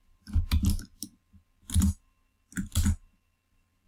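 Typing on a computer keyboard: three short runs of key clicks with pauses between them.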